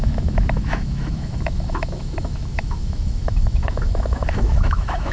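Small splashes and drips of water as a bass is held by the lip in the water and let go, over a steady low rumble.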